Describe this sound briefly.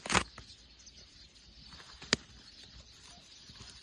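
Campfire burning with scattered sharp crackles and pops of burning wood.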